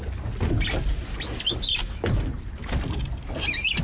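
Wind and water washing against a small boat's hull, with scattered clicks and two short bursts of wavering high squeaks, about two seconds in and near the end.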